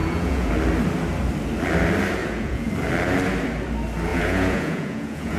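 Motorcycles revving as they circle inside a steel-mesh globe of death, the engine note swelling and fading about once a second as each lap goes round.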